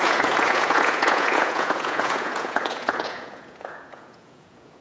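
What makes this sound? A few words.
applause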